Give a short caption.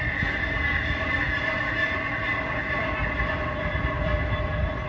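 Machinery at a neighbouring workshop or sawmill running: a steady metallic whine in several tones over a low rumble.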